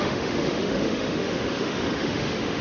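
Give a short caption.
Sea waves surging and breaking against a rocky seawall, with wind buffeting the microphone.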